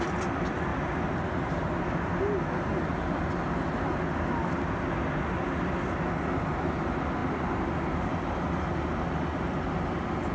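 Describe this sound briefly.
Jet airliner cabin noise at cruise altitude: the steady, low rush of engines and airflow heard from inside the cabin.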